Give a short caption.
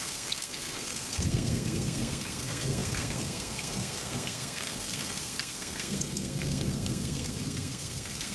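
Steady rain falling on wet pavement.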